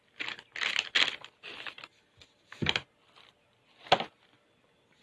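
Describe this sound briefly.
Rustling and scraping of dry baking mix being tipped from a packet and worked by hand in a stainless steel bowl, in a run of short bursts.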